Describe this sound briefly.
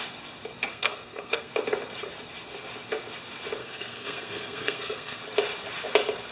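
Irregular light clicks, taps and rustling from hands handling parts on a Briggs & Stratton mower engine.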